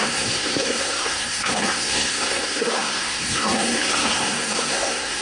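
Bathroom sink tap running steadily while water is splashed onto a face, with several short splashes over the hiss of the tap.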